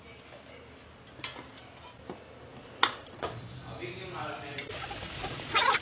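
Steel kitchen utensils clinking and scraping as food is tipped and scraped from plates and bowls: several sharp clinks, the loudest about two and a half seconds in, and a short scraping sound near the end.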